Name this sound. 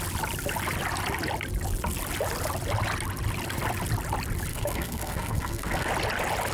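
water lapping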